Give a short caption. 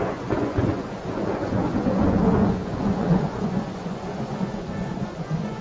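Rain falling steadily, with several rolls of thunder.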